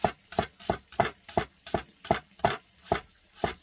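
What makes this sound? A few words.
knocking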